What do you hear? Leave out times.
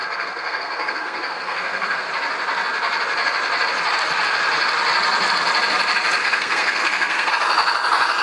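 HO scale model passenger train running on the track: a steady rolling noise from the cars on the rails.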